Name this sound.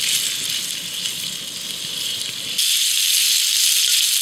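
frying bacon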